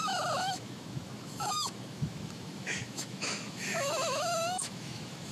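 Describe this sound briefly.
Miniature pinscher whining in four wavering, high-pitched whimpers, the last the loudest, as it pines for an absent family member it is waiting for.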